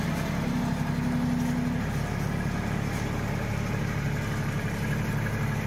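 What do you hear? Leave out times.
Kubota compact diesel tractor's engine running steadily while its front-end loader works logs.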